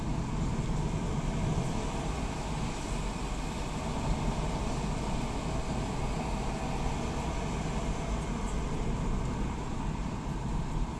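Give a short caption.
Steady road and engine noise of a car driving at speed, heard from inside the cabin: a continuous low rumble of tyres and engine.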